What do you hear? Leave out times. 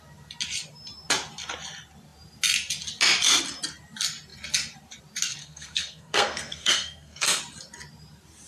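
Round discs being set down and slid into place one by one on a wooden tabletop: irregular clicks and taps, some in quick clusters, with short scraping slides.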